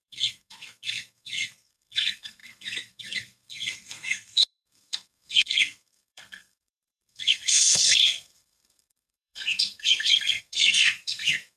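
A sheet of origami paper being handled and creased by hands, heard as a string of short, crisp rustles. A longer, louder rustle comes about eight seconds in.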